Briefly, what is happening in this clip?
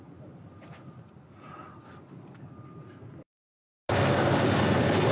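Gunfire from rifles firing blanks on a film set.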